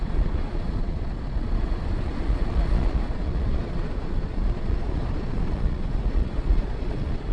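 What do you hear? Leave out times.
Steady road and wind noise from a car on the move, a loud, unbroken low rumble with wind buffeting the microphone.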